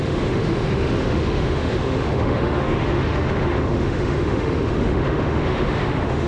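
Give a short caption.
Rental go-kart's motor running at racing speed, its pitch dipping and rising as the kart slows for corners and accelerates out of them, with wind buffeting the microphone.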